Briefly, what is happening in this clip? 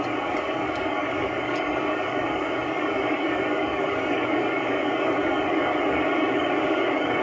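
Steady FM receiver hiss from an Icom IC-9700 transceiver's speaker on the 2-metre satellite downlink. No voice comes through: the AO-91 satellite signal has faded out while the antenna array swings around.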